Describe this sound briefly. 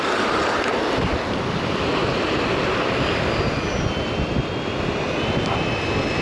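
Small surf washing onto a sandy beach, a steady rush with wind buffeting the microphone.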